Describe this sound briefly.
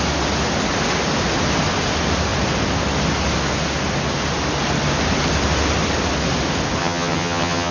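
Seawash churning in the wake off the stern of a cross-channel ferry: a steady, loud rushing of water with a deep rumble underneath, swelling and easing slightly.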